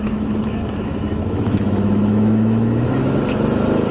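Holden VP Commodore's engine heard from inside the cabin, revving up as the car accelerates. About three seconds in, the pitch drops as the freshly serviced automatic gearbox shifts up, then climbs again.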